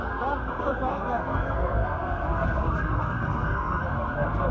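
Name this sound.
siren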